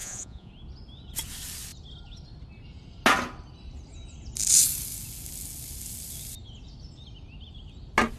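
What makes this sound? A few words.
shovel in sand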